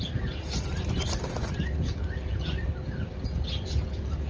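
Pigeons flapping their wings in a flock, with a few short high bird chirps over a steady low rumble.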